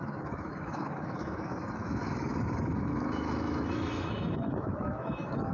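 Motorcycle engine running at low speed while the bike rolls slowly through street traffic, with a steady low rumble.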